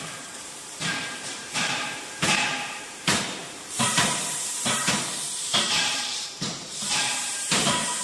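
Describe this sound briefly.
Anyang C92K CNC fully hydraulic closed die forging hammer forging hot steel in the die: a run of heavy, irregular blows with metallic ringing after them, and bursts of hiss between the blows.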